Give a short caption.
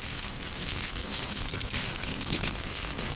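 Wolves' paws crunching and shuffling in snow as a pack mills around, heard as scattered soft crunches and rustles over the steady high hiss of a trail camera's microphone.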